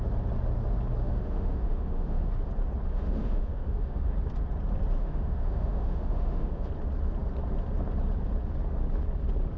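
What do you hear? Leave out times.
Jeep Wrangler TJ driving along a gravel road: a steady low rumble of engine and tyres on the dirt.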